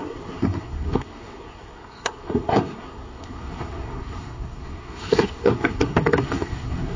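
Tohatsu outboard motor being unclamped from an inflatable dinghy's transom and lifted off: a few scattered clicks and knocks from the clamp and casing, then a quick run of knocks and rattles about five and a half seconds in as it comes free.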